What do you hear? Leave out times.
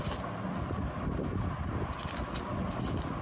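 Sealed trading-card packet wrapper handled by gloved hands: many small crackles and rustles as the packet is turned over and readied for cutting with scissors.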